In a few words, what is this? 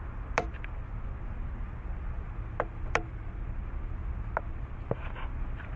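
camera handling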